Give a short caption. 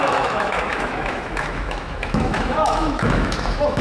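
Live basketball play in a large, echoing sports hall: the ball bouncing on the wooden court, short high-pitched squeaks of sneakers, and players calling out to each other.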